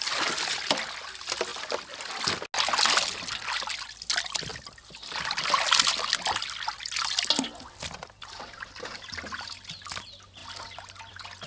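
Water splashing and sloshing in a steel basin as raw chicken feet are rubbed and turned over by hand during washing, coming in uneven surges with a short gap about two and a half seconds in.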